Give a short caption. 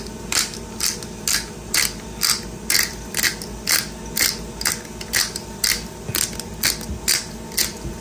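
Pepper mill grinding peppercorns onto raw meat.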